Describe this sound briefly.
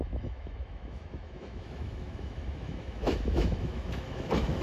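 Two coupled Class 185 diesel multiple units running close past, their underfloor diesel engines humming steadily with wheel clicks over the rail joints.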